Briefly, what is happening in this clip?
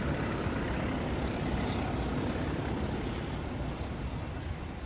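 Freight train of flat wagons rolling past on the near track, wheels running on the rails.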